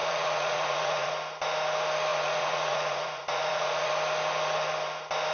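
Hair dryer running: a steady rush of air with a constant whine. The sound is cut into a loop that restarts abruptly about every two seconds, with a slight dip just before each restart.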